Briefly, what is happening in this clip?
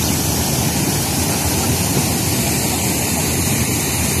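Muddy floodwater steadily rushing and pouring down over a collapsed, eroding earthen bank.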